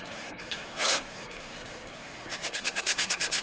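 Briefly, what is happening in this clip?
A worn drywall sanding block rubbed in quick back-and-forth strokes over a baked polymer clay piece, in several runs with short pauses, sanding gold mica paint back off the raised surface so it stays only in the recesses.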